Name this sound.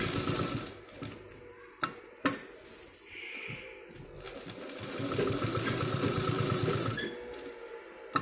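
sewing machine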